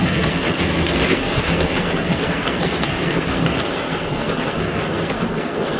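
OO-gauge model train (a Bachmann GWR 'Dukedog' locomotive hauling wagons) running along the layout track: a steady hum from the motor with the rolling sound of small wheels on the rails.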